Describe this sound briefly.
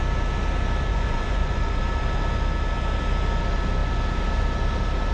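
Helicopter in flight heard from inside the cabin: a loud, steady low rumble of rotor and engine, with a steady high engine whine over it.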